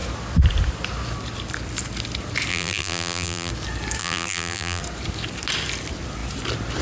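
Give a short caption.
Hands kneading, stretching and pressing a large lump of slime mixed with clay and foam beads, giving irregular sticky crackles and clicks, with a few louder snaps as it is pressed and pulled apart.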